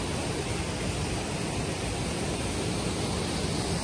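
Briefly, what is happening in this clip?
Waterfall cascading over rocks into a pool.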